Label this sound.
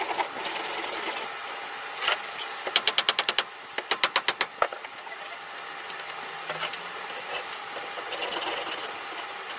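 handsaw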